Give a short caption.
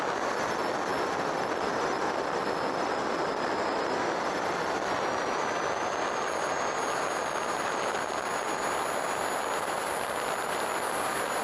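FPV Raptor model plane in flight, heard through its onboard camera: steady rush of wind and propeller noise.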